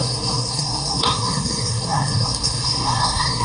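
Night insects chirring steadily in a high-pitched chorus, with one sharp click about a second in.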